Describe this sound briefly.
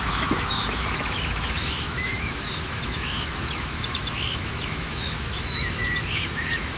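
Several birds singing, many short chirps and trills throughout, over a low steady rumble.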